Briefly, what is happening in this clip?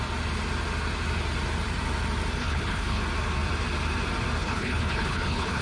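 Engine of a paddy thresher running steadily with a low, even hum.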